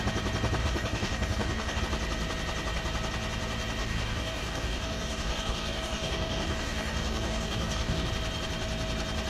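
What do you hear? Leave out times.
Military helicopter in flight heard from inside its cabin with the side door open: the rapid, steady beating of the main rotor with a steady high whine over it.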